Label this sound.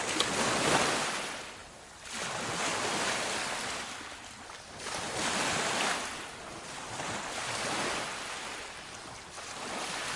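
waves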